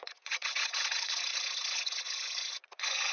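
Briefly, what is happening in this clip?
Shinto saw rasp shaping a wooden axe handle.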